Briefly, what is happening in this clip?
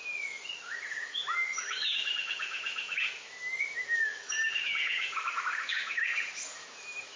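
Birds chirping and calling in short rising and falling phrases.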